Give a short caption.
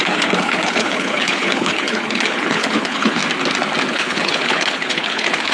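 Model steam locomotive and coaches running on model railway track: a continuous clattering rattle of small metal wheels over the rail joints and points.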